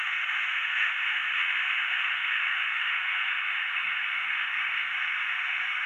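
Steady radio static hiss in a pause of an Apollo 11 Lunar Module mission communications recording, played back by the diorama's small MP3 sound module.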